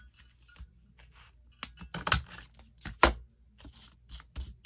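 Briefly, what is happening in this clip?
Small handheld plastic paper punch worked on a folded book-page pocket to cut a finger notch: paper rustling and small clicks as it is positioned.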